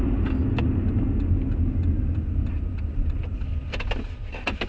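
A car driving, with a steady low rumble of engine and road noise. Scattered light clicks and rattles run through it, with a few sharper knocks about four seconds in.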